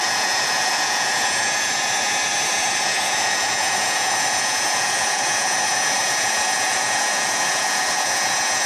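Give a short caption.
Heat gun running steadily, blowing hot air into a chainsaw crankcase's bearing bore to warm it so the tight-fitting bearing can be installed.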